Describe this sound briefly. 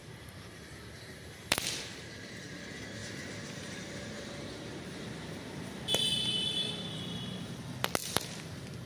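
Ground firework spraying sparks after its fuse is lit.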